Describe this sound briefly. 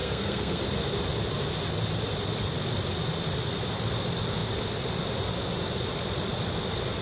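Steady outdoor ambience: a low, even traffic rumble with a steady high-pitched drone over it, unchanging throughout.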